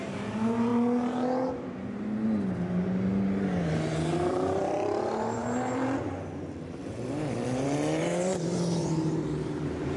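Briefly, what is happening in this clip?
Sports car engines revving again and again.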